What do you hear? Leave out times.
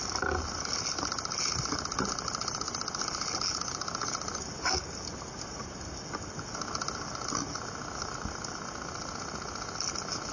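Muffled underwater sound picked up through a waterproof camera housing: a steady water hiss with scattered clicks and knocks.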